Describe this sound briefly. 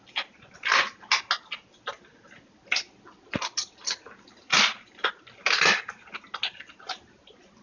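German Shepherd chewing raw chicken.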